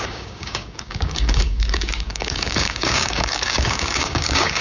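Paper shopping bag crinkling and rustling as it is handled close to the microphone, in irregular crackles with a louder rustle about three seconds in.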